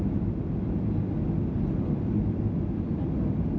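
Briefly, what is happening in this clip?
Steady, low rumble inside the cabin of a Boeing 737-700 on approach: the noise of its CFM56 engines and the airflow, heard from a window seat over the wing.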